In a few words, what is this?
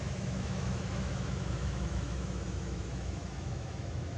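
background noise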